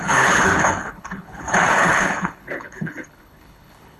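Knitting machine carriage pushed across the needle bed twice, each pass a rushing whir of about a second, knitting the two rows that follow a twist. A few faint clicks follow.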